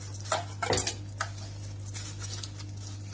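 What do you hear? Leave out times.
Knife tapping and knocking on a granite countertop while cutting bread dough into pieces, and a dough piece set into a plastic kitchen-scale bowl.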